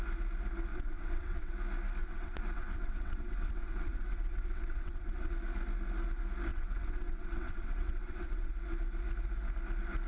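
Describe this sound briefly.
Van's RV-7's 200 hp Lycoming IO-360 four-cylinder engine running at low power on the ground, propeller turning, with a steady low rumble.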